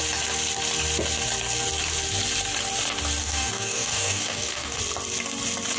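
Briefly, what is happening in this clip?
Ground meat frying in a skillet with a steady sizzle, and a few light clicks over it.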